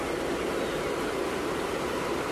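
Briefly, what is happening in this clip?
Steady rushing water of a small waterfall and stream.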